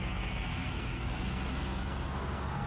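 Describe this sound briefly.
Diesel tractor engine running steadily while its hydraulic lift tips a loaded trailer.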